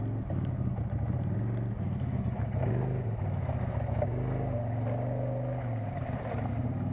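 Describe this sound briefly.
CFMoto CF-800 side-by-side's V-twin engine running as it is driven through mud, its revs rising and falling several times.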